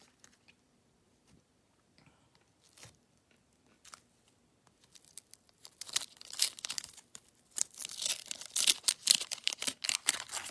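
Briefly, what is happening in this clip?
A 1989 Donruss wax-paper card pack being torn open and crinkled by hand.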